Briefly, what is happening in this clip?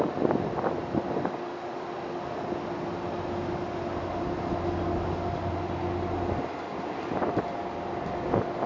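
Car ferry's engines droning steadily as it gets underway, with a constant low hum and a faint high whine, and scattered knocks and clanks from the vessel.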